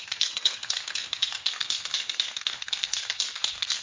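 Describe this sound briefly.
Aerosol spray paint can spraying onto canvas.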